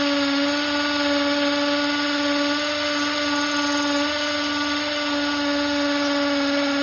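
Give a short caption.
Brushless cordless drill with a masonry bit boring into a brick.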